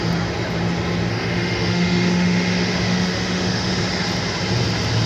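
Steady engine drone with two low hum tones, heard from inside a vehicle on an airport apron.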